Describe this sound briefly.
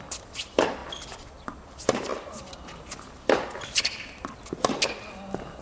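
Tennis rally on a hard court.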